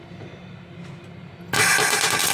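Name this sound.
welder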